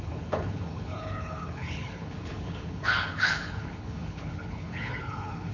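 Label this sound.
cat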